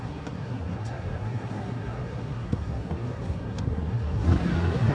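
SUV engine idling smoothly with a steady low rumble, growing louder from about four seconds in.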